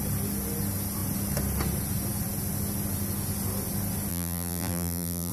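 Coffee roaster's cooling tray running: a steady motor hum with roasted coffee beans rustling as the rotating stirring arm sweeps them around the tray, and a couple of light clicks.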